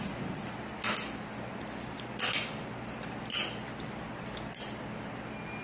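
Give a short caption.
Metal fork and chopsticks clinking against a ceramic plate while noodles are lifted and stirred.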